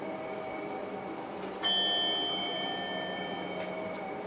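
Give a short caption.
Driver's cab of an NS Sprinter Lighttrain (SLT) electric train running, with a steady electric hum.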